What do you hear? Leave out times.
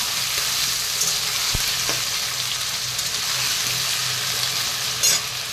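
Diced potatoes sizzling steadily in hot oil in a metal wok while a spatula stirs them, with a few short knocks and scrapes of the spatula against the pan.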